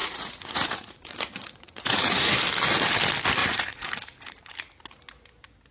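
Clear plastic bags crinkling and rustling as bagged model kits are handled and one is picked up. The rustling comes in two louder spells, at the start and again from about two seconds in, and dies away a little before the end.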